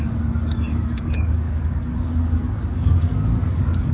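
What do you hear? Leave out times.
Outdoor ambience: a steady low rumble.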